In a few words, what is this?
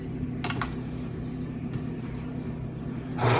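serger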